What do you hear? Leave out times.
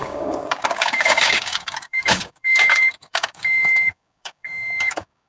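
Car keys jangling at the ignition.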